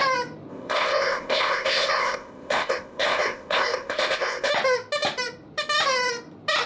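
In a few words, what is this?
squeaky toy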